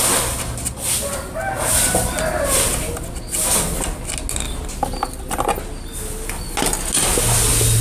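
Small clicks and taps of a chainsaw's bar, chain and sprocket cover being handled as a shorter bar is fitted, with two sharp metal clicks near the end.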